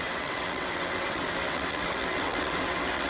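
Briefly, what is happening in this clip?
Freight train led by two Norfolk Southern diesel locomotives approaching and drawing level, its engine rumble growing steadily louder.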